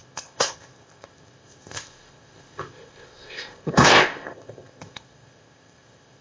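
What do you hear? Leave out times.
Light clicks and taps from makeup being handled, an eyeshadow palette and applicator.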